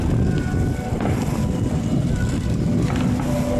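Steady low rumble of a boat's engine and wind, with a few faint sharp pops from distant fireworks bursting.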